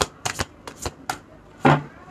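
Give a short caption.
Tarot cards being shuffled and handled: a quick, irregular run of sharp card snaps and taps.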